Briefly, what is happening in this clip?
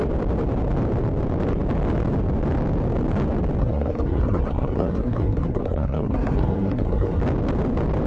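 Wind buffeting the microphone at the open window of a moving passenger train, with the train's running noise underneath. The noise is loud and steady, with no clear beat.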